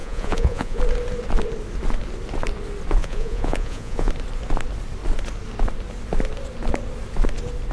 Sound effects > Human sounds and actions
250607 06h05 Albi Rue Mariès - Walking to the Cathedral
Subject : Walking towards the cathedral from Rue Mariès in Albi. Date YMD : 2025 06 07 (Saturday). Early morning. Time = 06h05 Location : Albi 81000 Tarn Occitanie France. Hardware : Tascam FR-AV2, Rode NT5 with WS8 windshield. Had a pouch with the recorder, cables up my sleeve and mic in hand. Weather : Grey sky. Little to no wind, comfy temperature. Processing : Trimmed in Audacity. Other edits like filter, denoise etc… In the sound’s metadata. Notes : An early morning sound exploration trip. I heard a traffic light button a few days earlier and wanted to record it in a calmer environment.
81000, Albi, City, Early-morning, FR-AV2, hand-held, handheld, morning, Occitanie, Rode, Saturday, Single-mic-mono, Tarn, Tascam, urbain, walk